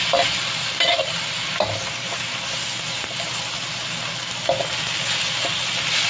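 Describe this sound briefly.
Ground pork sizzling in a wok while a metal spatula stirs and scrapes it.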